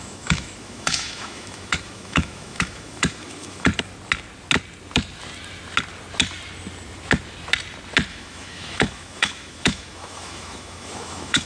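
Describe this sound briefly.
Small axe chopping into a wooden stick stood on a tree stump: about twenty sharp, irregular chops, with a short pause before the last two.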